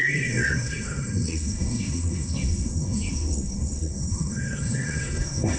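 Outdoor ambience: a steady high insect drone, with a bird giving about five short falling chirps a little over half a second apart and a few whistled notes, over a low rumble. A single sharp tap near the end.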